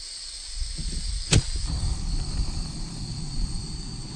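Backpacking gas canister stove being lit: gas hissing from the burner, a single sharp ignition click about one and a half seconds in, then the burner flame burning with a steady low rush under the hiss.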